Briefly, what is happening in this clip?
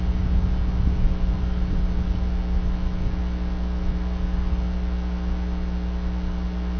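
Steady electrical hum in a live nest camera's audio feed, a low rumble beneath it, unchanging throughout.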